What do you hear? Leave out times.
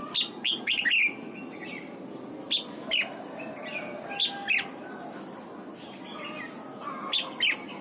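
Red-whiskered bulbul singing.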